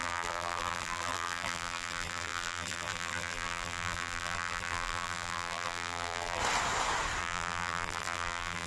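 Bachmann HO-scale 0-6-0 model steam locomotive running in reverse on plastic-roadbed track: a steady whirring hiss from its motor, gearing and wheels rolling on the rails.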